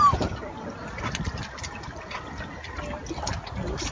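Water lapping and trickling among breakwater rocks, a low steady wash, opened by a brief high falling squeak right at the start.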